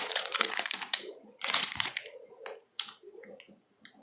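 Crinkly plastic lollipop bag crackling as it is handled: a dense run of sharp, irregular crackles for about two seconds, thinning to a few scattered crackles after.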